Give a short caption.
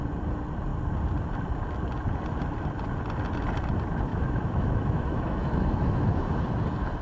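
Wind buffeting the bike-mounted camera's microphone together with the rumble of a knobby mountain-bike tyre rolling fast over asphalt, a steady low noise that builds slightly.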